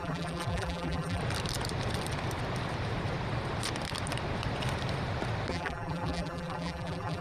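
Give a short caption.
Paper and plastic packaging of a screen-protector kit being handled.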